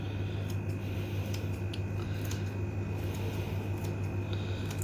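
Kitchen scissors snipping cooked bacon into small pieces: several faint snips and clicks over a steady low hum.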